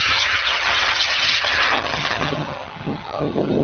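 High-power rocket motor firing at liftoff: a sudden, loud rushing noise that starts right at the beginning and fades after about two seconds as the rocket climbs away. Spectators' voices are heard under it in the second half.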